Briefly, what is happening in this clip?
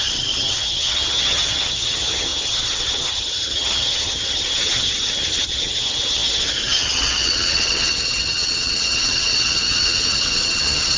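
F-15 fighter's twin turbofan engines running on the ground, a loud steady high-pitched whine over a jet hiss.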